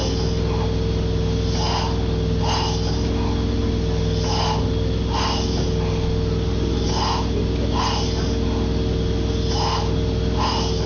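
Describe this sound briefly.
1870s single-cylinder stationary steam engine running slowly.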